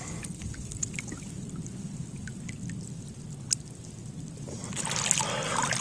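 Water splashing and trickling around a snook held in a lip gripper at the side of a kayak, quieter with a few faint ticks in the middle and louder from about four and a half seconds in, over a steady low rumble.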